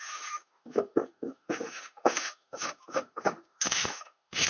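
An irregular run of about a dozen short knocks and rattles from a plastic food dehydrator and its trays being handled.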